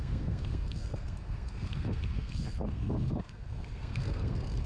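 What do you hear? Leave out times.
Wind buffeting the microphone over surf washing and splashing against jetty rocks.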